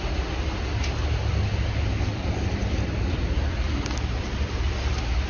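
Truck engine idling: a steady low rumble, with a few light clicks and knocks over it.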